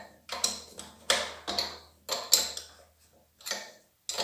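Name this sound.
wrench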